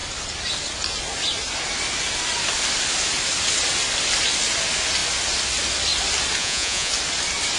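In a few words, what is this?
outdoor ambience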